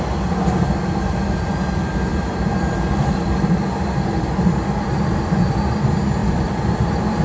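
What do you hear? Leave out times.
Nishitetsu electric train running along the track, heard from the cab.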